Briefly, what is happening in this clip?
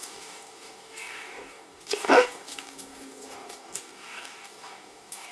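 Paper and card stock being handled on a craft mat while the backing is peeled off small adhesive foam pads: scattered light rustles, taps and clicks.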